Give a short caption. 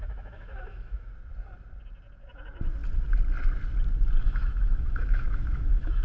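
Steady wind rumble on a GoPro's microphone, with water splashing and lapping as a kayak is paddled.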